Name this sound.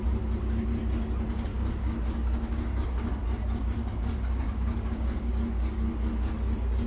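car engine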